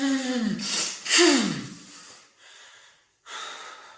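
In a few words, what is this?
man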